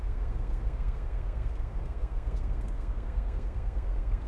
Innstraße, Innsbruck, Österreich - winter/schnee in st. nikolaus